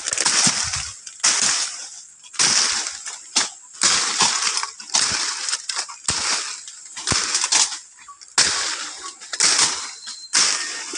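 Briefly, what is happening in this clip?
Machete hacking through brush and stems.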